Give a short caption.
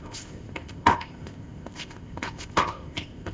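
A pickleball rally.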